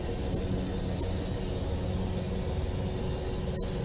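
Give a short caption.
Diesel engine of an Alco RS8 locomotive running steadily under way, heard from inside its cab, a deep even drone with rail and wheel noise.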